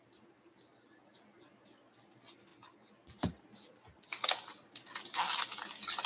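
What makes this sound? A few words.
card pack wrapper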